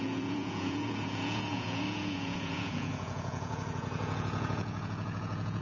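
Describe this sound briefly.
Lifted Chevy mud truck's engine revving hard, its pitch rising and falling as the throttle is worked.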